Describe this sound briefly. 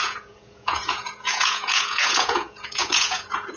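Cardboard and plastic toy packaging being opened by hand with a knife: irregular scraping, rustling and sharp clicks as the box is cut and the insert and plastic-wrapped parts are pulled apart.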